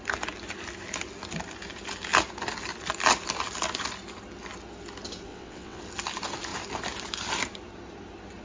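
Black plastic bubble mailer being handled and opened by hand, crinkling and rustling unevenly, with a few sharp crackles.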